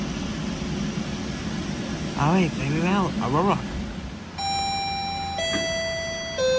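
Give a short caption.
Inside a GO Transit bilevel passenger coach, a steady low rumble and hum as the train rolls and slows into a station.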